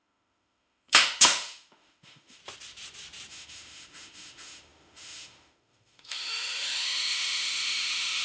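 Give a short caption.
Woodworking tools working on a 2x4 frame corner in turn.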